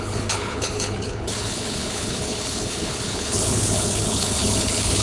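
Food sizzling on a steel teppanyaki griddle: a steady hiss that gets louder about three and a half seconds in. A couple of clinks of tableware come near the start.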